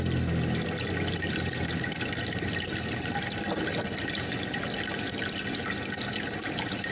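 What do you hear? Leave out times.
Aquarium water bubbling and trickling steadily, the many small pops of bubbles rising through the tank.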